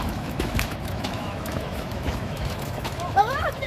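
Footsteps on a dirt and stone trail, a scattering of short scuffs and steps over a steady background rush. A high-pitched voice calls out near the end.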